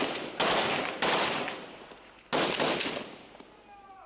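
Gunshots: four separate shots within the first three seconds, each a sharp crack followed by a long echoing tail.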